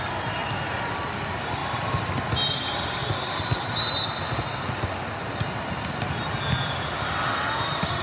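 Volleyballs bouncing and being struck in a busy gym, many small thuds over a din of background chatter. A couple of short high tones come about two and a half and four seconds in.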